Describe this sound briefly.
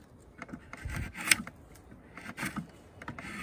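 Draw knife shaving the corners off a hard black locust peg blank clamped in a shave horse.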